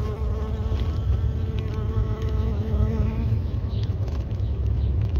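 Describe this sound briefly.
Honeybees buzzing as they gather pollen in a pumpkin blossom, the hum wavering in pitch as they move about.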